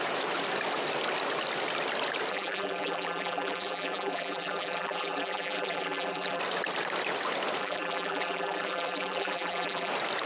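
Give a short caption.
Steady rushing of running water, with a few small clicks here and there.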